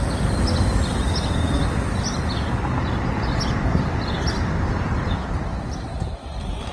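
Outdoor rumble of wind on the microphone and road traffic, with short high bird chirps repeating about once a second.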